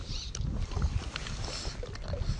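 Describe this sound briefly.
Small waves lapping against an inflatable float tube, with wind rumbling on the camera microphone and a few sharp ticks.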